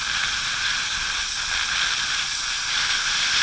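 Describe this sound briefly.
Motorcycle riding on a wet road: a steady hiss of wind and tyres on wet asphalt over a low rumble.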